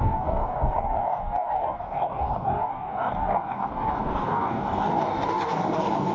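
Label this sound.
jet engine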